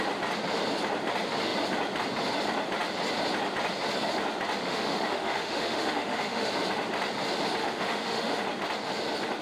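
A long freight train of bogie box wagons rolling past close by: a steady rumble and clatter of wheels on the rails, with regular clicks as the wheels cross the rail joints.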